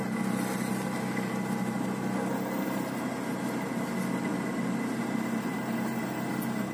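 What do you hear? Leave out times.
Small auto-rickshaw engine running steadily under way, heard from inside the open cabin, with road noise over it.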